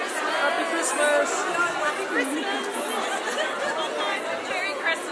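A crowd of people talking at once: a steady babble of many overlapping voices in a large theatre auditorium.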